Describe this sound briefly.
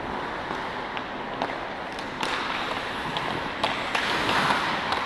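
Ice hockey game sound from behind the net: a steady hiss of skates on ice and rink noise.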